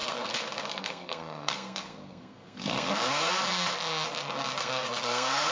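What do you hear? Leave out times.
Honda Brio's four-cylinder engine revved repeatedly through an aftermarket dual-tip racing exhaust, the note rising and falling with each blip.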